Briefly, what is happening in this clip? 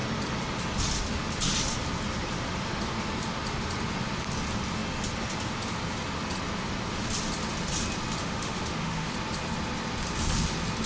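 Mercedes-Benz Citaro C2 city bus driving, heard from inside the passenger cabin: a steady low engine and road rumble.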